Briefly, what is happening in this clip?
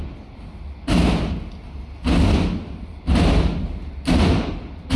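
About a dozen heavy, resonant thuds, each ringing out briefly, coming faster and faster.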